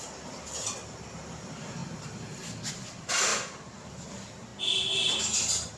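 Kitchen utensils being handled: faint clinks, a sharp knock about three and a half seconds in, then a ringing metallic clatter about a second later.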